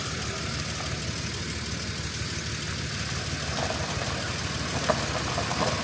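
Volkswagen Transporter van's engine running low and steady. From about three and a half seconds in, scattered crackles join it, gravel under the tyres as the van rolls forward.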